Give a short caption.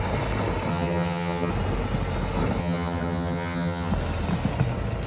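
Nissan Patrol off-road engine running steadily, with a faint high whine that drifts slowly up and down in pitch.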